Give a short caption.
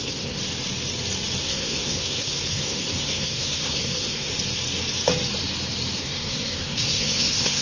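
Sliced onions sizzling in hot oil in a wok.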